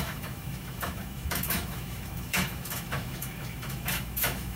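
Scattered light clicks and taps at irregular intervals, with one sharper knock about two and a half seconds in, from the metal tabs and LED light bars of a flat-screen TV's backlight panel being pried and handled. A faint low hum runs underneath.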